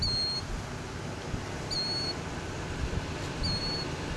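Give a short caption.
A bird calling.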